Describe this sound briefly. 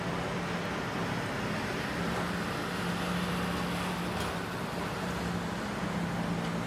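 Steady motor traffic noise.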